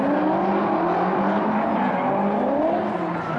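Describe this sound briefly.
Two drift cars, one a Nissan Silvia S13, drifting in tandem.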